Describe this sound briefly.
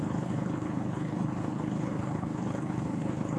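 Small boat engine running at a steady speed, an even low chug that does not change, heard from aboard the wooden boat as it moves along.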